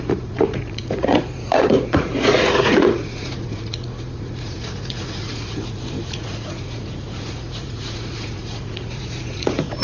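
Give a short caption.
A person eating: bites and chewing, with scattered short sharp clicks now and then.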